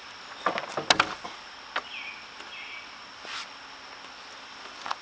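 A plywood panel knocking and clattering against plastic sawhorses as it is lifted off and stood on edge: a quick cluster of knocks about a second in, then single knocks spaced out after. A steady high insect hum runs underneath.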